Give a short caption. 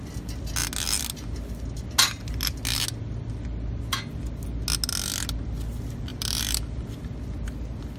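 Ratchet wrench clicking in short runs, with metal tool noises, as a stud-driver socket threads an exhaust-manifold stud into the cylinder head. A low steady hum runs underneath.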